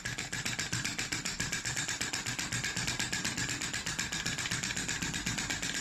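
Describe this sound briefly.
Flame-eater (vacuum) model engine running on a small spirit-lamp flame, its strokes making a rapid, even clatter. A few sharp clicks come first.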